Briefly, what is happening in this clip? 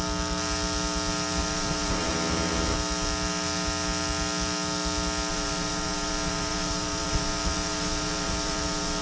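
Steady electrical mains hum with many overtones, at a constant level.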